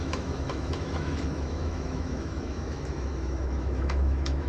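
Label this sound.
screwdriver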